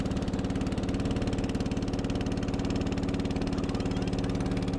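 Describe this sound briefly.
A small fishing boat's engine running steadily under way, a low drone with a fast, even throb.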